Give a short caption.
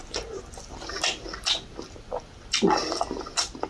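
A man chewing a mouthful of rice and breaded pork cutlet: irregular wet smacks and sharp clicks of the mouth and teeth.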